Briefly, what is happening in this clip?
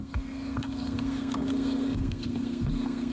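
Knocks and clunks of handling on a bass boat's deck over a steady low hum.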